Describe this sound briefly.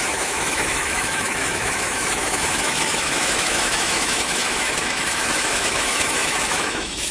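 Plastic pipe belling machine and its production-line machinery running: a steady mechanical noise with a hiss and a faint steady hum.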